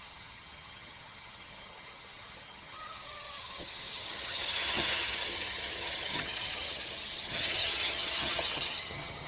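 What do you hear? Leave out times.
Miniature steam locomotive, a streamlined LMS Coronation class 'Coronation', hissing steam.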